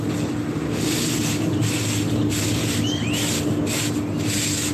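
Paper towel rubbed back and forth across an electric griddle's greasy flat top: a rhythmic scrubbing swish, roughly one and a half strokes a second, over a steady hum.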